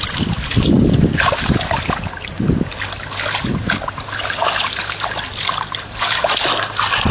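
Shallow muddy water splashing and trickling in small irregular bursts as hands grope and scoop through the mud for fish, with a louder splash about half a second in.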